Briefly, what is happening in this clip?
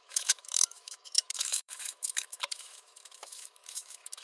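Irregular clattering, clicking and knocking as the white steel frame pieces of an IKEA TROTTEN flat-pack unit and its cardboard packaging are handled and fitted together. The knocks come in clusters.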